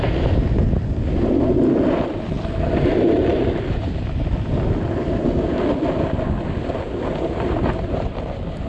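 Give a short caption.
Wind buffeting a moving camera's microphone during a downhill run on snow.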